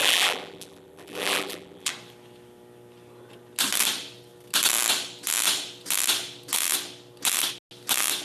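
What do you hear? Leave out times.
MIG welder laying a continuous spot weld on sheet metal, each spot overlapping the last.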